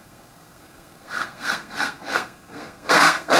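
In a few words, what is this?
handling noise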